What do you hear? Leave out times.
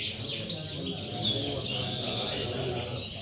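Caged European goldfinches singing, several at once: a continuous jumble of fast twittering and trilled phrases.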